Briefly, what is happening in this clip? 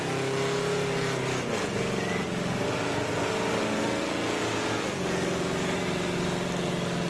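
A 1969 Dodge Coronet's engine is held at high, steady revs during a burnout, with the rear tyres spinning and smoking on wet tarmac.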